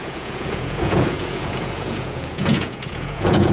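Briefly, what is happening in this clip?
Diesel excavator working: the engine runs steadily under many sharp clanks and knocks.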